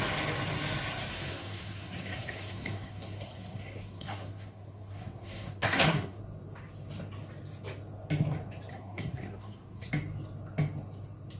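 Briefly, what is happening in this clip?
Water poured from a pitcher into a hot wok of browned chicken, splashing and sizzling.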